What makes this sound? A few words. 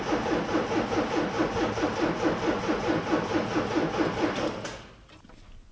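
car engine cranking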